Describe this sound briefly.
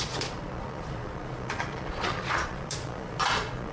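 Drafting tools handled on a paper-covered workbench: a compass and a steel ruler picked up and set down, paper shifting, and a pencil drawing along the ruler, heard as a run of irregular clicks and taps.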